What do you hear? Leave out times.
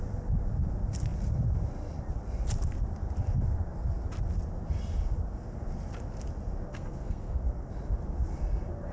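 Wind buffeting the microphone in a low, uneven rumble, with scattered faint clicks and scuffs of shoes shifting on gravel.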